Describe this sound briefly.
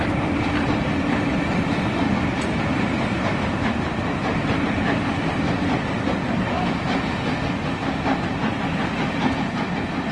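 Steam-hauled passenger train behind LMS Royal Scot 46115 Scots Guardsman rolling past, its coaches' wheels clicking over rail joints and pointwork. The sound slowly fades as the train draws away.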